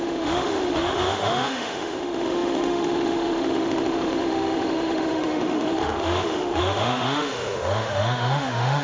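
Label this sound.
chainsaw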